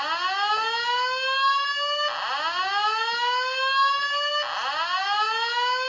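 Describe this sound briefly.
Simplex 4903-series fire alarm speaker strobe sounding a slow-whoop evacuation tone.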